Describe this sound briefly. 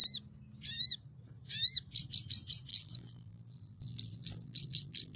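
Female olive-backed sunbird calling.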